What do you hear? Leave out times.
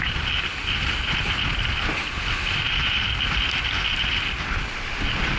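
Wind buffeting the microphone and water rushing along the hulls of a trimaran sailing at speed, a steady rushing noise with a few sharp clicks.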